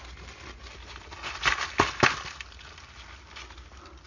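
Off-camera handling of shipping packaging: a brief burst of rustling and crinkling about one and a half seconds in, ending in two sharp clicks a quarter of a second apart.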